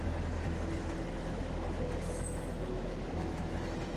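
Freight train of hopper wagons rolling past: a steady rumble of wheels on rails, with a brief high squeal about two seconds in.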